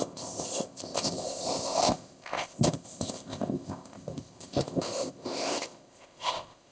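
A large cardboard carton being cut open and unpacked: a box cutter slitting the packing tape, then cardboard flaps and paper packing scraping and rustling as they are pulled open, in a string of short irregular sounds. A sharp knock about one and a half seconds in is the loudest.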